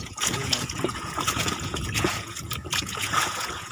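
Sea water lapping and trickling against the hull of a small wooden outrigger boat, with a few light knocks.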